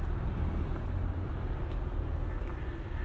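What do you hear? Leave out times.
Footsteps climbing concrete steps, a few faint scuffs and taps, over a steady low rumble.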